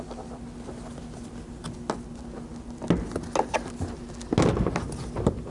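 Plastic trim clips snapping free as an SUV's rear pillar trim panel is pried and pulled away from the body: a few sharp snaps, the loudest about three and four and a half seconds in, over a steady low hum.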